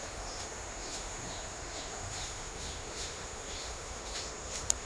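Insects droning on one steady high tone, with a short falling chirp repeated about three times a second. A single sharp click comes near the end.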